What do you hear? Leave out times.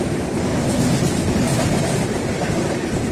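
Sanghmitra Express passenger coaches running past on the next track: a loud, continuous rush and rumble of wheels on rail, swelling and easing as the coaches go by.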